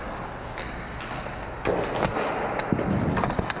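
Ice hockey goalie's skates scraping across the ice in hard post-to-post pushes, louder from about halfway through, with several sharp clicks and knocks of stick, pads and puck on the ice.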